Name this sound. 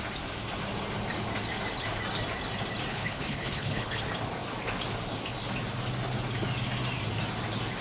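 rain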